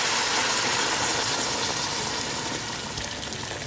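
Water poured from a jug into a hot pot of seared beef shanks, hissing and sizzling as it hits the hot meat and pot bottom; the hiss is loudest at first and fades steadily as the pot fills.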